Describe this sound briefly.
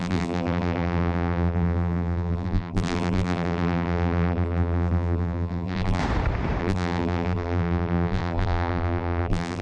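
Aerial firework shells bursting in a dense, continuous barrage: deep booms run together.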